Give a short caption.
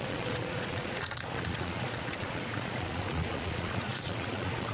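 Steady rush of flowing river water.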